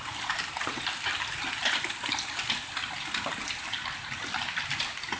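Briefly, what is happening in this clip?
Heavy hailstorm with rain: hailstones up to about 2 inches across striking tarp-covered vehicles and the ground in a dense, steady clatter of countless small sharp impacts.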